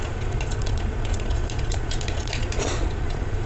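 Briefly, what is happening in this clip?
Small, irregular clicks and ticks of a screwdriver turning a screw in a plastic Tamiya RC gearbox housing.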